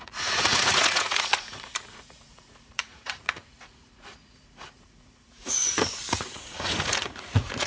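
Inflated metallic foil doll package crinkling as it is handled and pulled at. A loud stretch of crinkling lasts about a second and a half near the start, then a quieter spell with a few light clicks, then more crinkling near the end.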